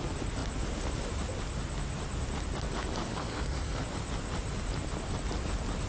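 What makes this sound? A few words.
fishing rod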